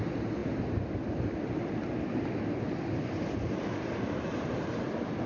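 Steady rush of breaking surf mixed with wind buffeting the microphone.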